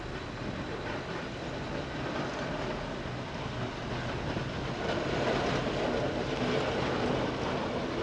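Vintage tram and its trailer car rolling past on a curve, the wheels rumbling and rattling on the rails, getting louder from about halfway through. City bus and street traffic in the background toward the end.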